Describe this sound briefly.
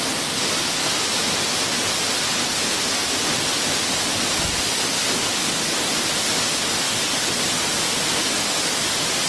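Okgye Falls, a waterfall of about 20 m, pouring onto rock: a steady, unbroken rushing hiss of falling water that does not change.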